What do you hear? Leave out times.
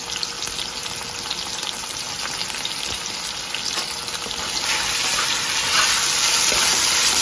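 Vegetables sizzling and frying in a pan while being stirred.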